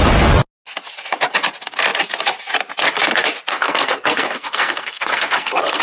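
A loud steady whir cuts off abruptly about half a second in. It is followed by light, irregular clicking and clattering of tools and parts being handled while the air box is taken apart.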